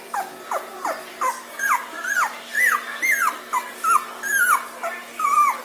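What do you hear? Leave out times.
Two-week-old beagle puppy cries.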